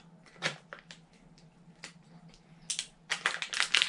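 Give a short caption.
Sealed plastic bag around a small collectible being torn open and crinkled by hand.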